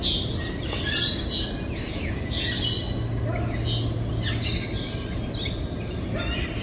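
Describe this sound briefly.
Outdoor ambience: several birds chirping and calling in short, frequent phrases over a steady low hum.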